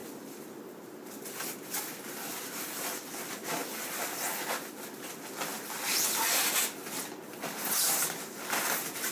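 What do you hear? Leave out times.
Plastic bag on a new computer monitor crinkling and rustling as it is handled and pulled off the screen during unpacking.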